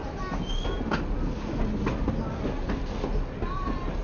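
Passenger train rolling slowly on the rails as it arrives at a station: a steady low rumble, with a few sharp clacks from the wheels and brief high squeals from the wheels on the track.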